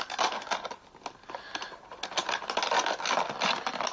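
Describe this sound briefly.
Clear plastic clamshell packaging crinkling and crackling as earbuds are pulled out of it by hand, in irregular bursts with short pauses.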